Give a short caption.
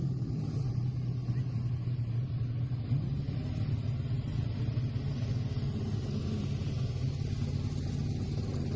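Car engine idling steadily.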